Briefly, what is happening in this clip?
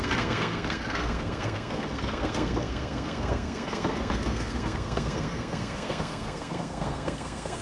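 Wind blowing on the microphone and the rumble of a Riblet center-pole double chairlift on the move, the haul rope and chair running over a tower's sheaves.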